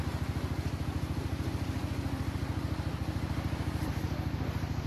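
Small boat engine running steadily with a fast, even chug.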